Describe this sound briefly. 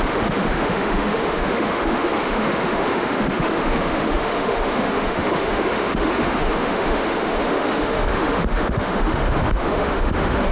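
Shallow rocky creek running over stones: a steady rush of water with frequent short peaks in loudness.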